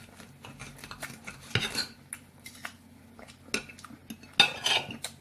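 Metal fork and knife clicking and scraping on a ceramic dinner plate while cutting food, in many short taps with two louder stretches, one about one and a half seconds in and one near the end.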